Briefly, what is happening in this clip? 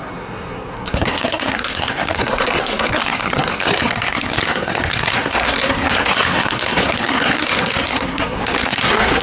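Clear plastic packaging bag crinkling and rustling loudly as hands pull it off a folded bicycle.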